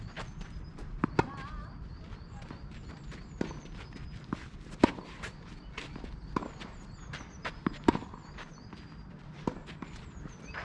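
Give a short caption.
Tennis rally on a clay court.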